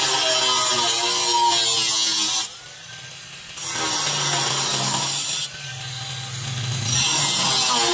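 Angle grinder with a thin cutoff wheel cutting through a steel circular saw blade. The cutting noise drops out twice, for a second or so each time, leaving only the grinder's lower motor hum, then bites back in.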